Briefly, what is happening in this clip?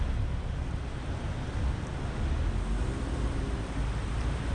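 Car driving on a rain-soaked road: a steady hiss of tyres on wet tarmac over a low rumble of the car.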